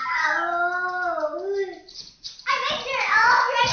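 A small dog's long howling whine, one call wavering up and down in pitch for about two seconds, followed after a brief pause by a voice.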